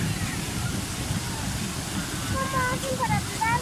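Steady low rush of churning water from a pedal boat being pedalled hard, with a voice speaking faintly near the end.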